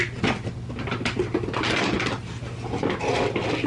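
Domestic cat meowing, the loudest call about two seconds in; a hungry cat asking for food.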